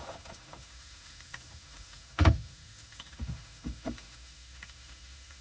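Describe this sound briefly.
Mifu pieces sizzling in butter in a frying pan.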